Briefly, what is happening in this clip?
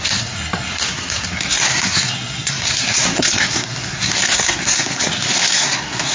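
A cardboard LuK clutch-kit box being torn open by hand.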